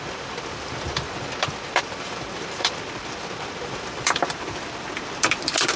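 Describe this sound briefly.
Heavy rain hissing steadily on a truck, heard from inside the cab. Scattered sharp clicks and crackles cut through it.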